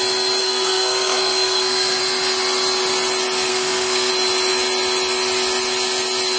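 A small electric motor, like a power tool's, running at a steady speed: a steady whine over a hiss that starts to wind down at the very end.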